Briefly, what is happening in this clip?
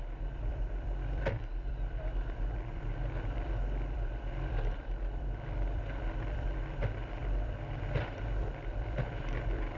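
Jet boat engine running hard at speed with a steady drone.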